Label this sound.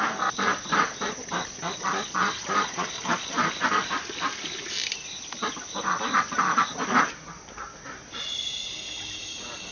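insects, poultry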